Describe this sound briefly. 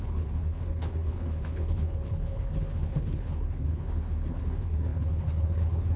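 Scania DC9 five-cylinder diesel of an Alexander Dennis Enviro 400 double-decker bus pulling along the road, heard inside the upper deck as a steady low engine drone mixed with road noise.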